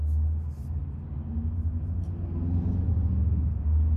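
Steady low background hum, with faint rustling and light knocks from the plastic camera being handled and turned over in the hands.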